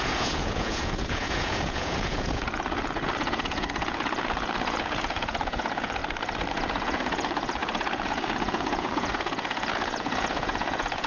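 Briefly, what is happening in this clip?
Mil Mi-17 helicopter's twin turboshaft engines and main rotor running steadily and loudly as it lifts off and hovers low.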